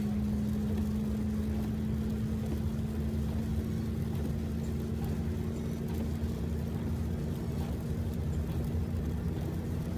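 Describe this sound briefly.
Car driving at freeway speed on a wet road, heard from inside the cabin: a steady low engine-and-road drone with tyre rumble.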